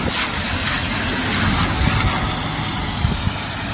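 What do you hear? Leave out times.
Cars driving along a flooded road: engine rumble under a steady hiss of tyres throwing up standing water.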